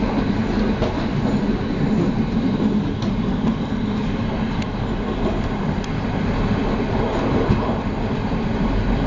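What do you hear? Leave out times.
SU42 diesel locomotive hauling a train at speed, heard from the cab: a steady engine drone and rail rumble with occasional clicks of the wheels over rail joints.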